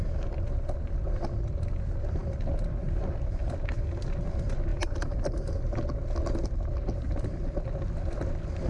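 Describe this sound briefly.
Mountain bike riding up a gravel track, heard on a bike-mounted camera: a loud, steady rumble of wind and rolling noise on the microphone with scattered clicks and rattles from the rough surface.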